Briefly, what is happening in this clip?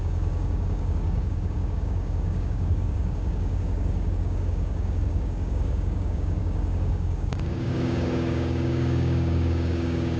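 Light aircraft's piston engine and propeller at high power, heard from inside the cockpit of a Vans RV during the takeoff roll and climb-out.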